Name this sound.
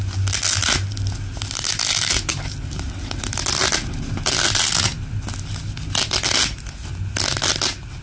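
velcro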